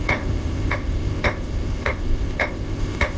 Meadow Way, Didcot, UK - front room ambience ...
front room ambience ... recorded with olympus ls 14 integral mics ... a pendulum wall clock ticks on ... the heartbeat and background to family life over many years ... dad passed away with a covid related illness in dec 2020 ... he was 96 ... registered blind and had vascular dementia ... no sadness ... he loved and was loved in return ... heres to babs and jack ... bless you folks ... my last visit to the house ...